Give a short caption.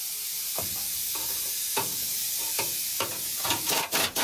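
Truck tire repair work: scattered knocks over a low steady noise.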